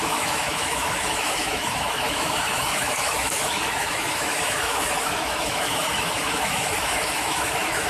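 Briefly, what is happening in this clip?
Shallow rocky river rushing and splashing over boulders in a steady, unbroken rush of white water.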